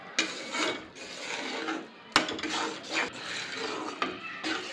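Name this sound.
spatula stirring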